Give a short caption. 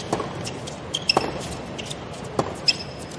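Tennis rally on a hard court.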